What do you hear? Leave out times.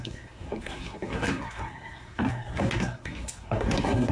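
Hands rubbing and turning a raw whole chicken in a plastic basin of water: irregular wet squelches, slaps and small splashes.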